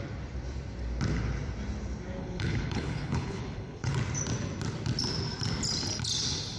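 A basketball being dribbled on an indoor court, bouncing with separate thuds. From about halfway through, sneakers squeak sharply on the court floor as the player drives at the defender, loudest near the end.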